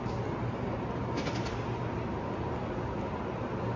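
Steady background noise of a busy exhibition hall: a constant low hum under an even wash of noise. A short run of clicks comes about one and a half seconds in.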